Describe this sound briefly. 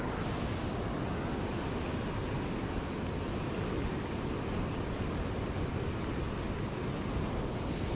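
Steady rush of river water pouring over a low concrete weir into whitewater, a constant, even roar.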